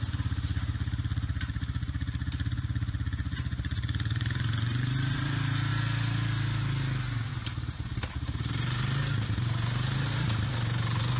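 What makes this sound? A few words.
quad bike engine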